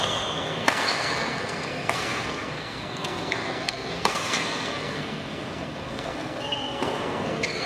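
Badminton rally: racquets strike the shuttlecock with sharp hits a second or two apart, and shoes squeak briefly on the court mat, over the background noise of a large sports hall.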